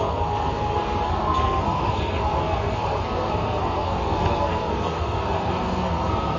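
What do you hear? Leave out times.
A moving train heard from inside the passenger car: a steady running rumble of the wheels on the rails, with faint steady tones above it.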